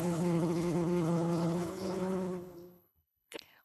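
A bee buzzing: one steady, slightly wavering drone that starts suddenly and fades out after about three seconds.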